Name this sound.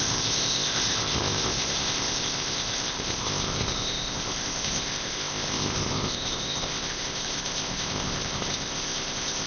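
hiss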